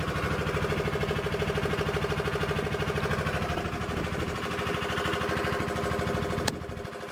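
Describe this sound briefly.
Small wooden river boat's engine running steadily, a fast even chugging.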